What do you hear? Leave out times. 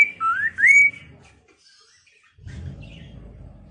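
Caged Poksay Mandarin laughingthrush whistling.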